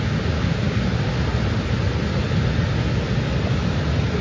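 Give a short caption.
Steady, deep rushing roar of the American Falls at Niagara, an unbroken wall of falling-water noise.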